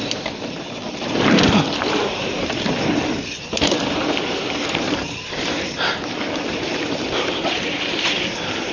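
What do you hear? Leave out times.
Mountain bike rolling fast down a dry dirt trail: continuous tyre and frame rattle noise.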